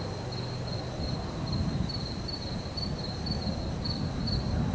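A cricket chirping at night: short high chirps at one pitch, about two a second, over a faint low rumble.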